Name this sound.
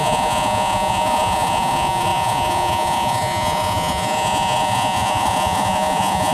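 hair clipper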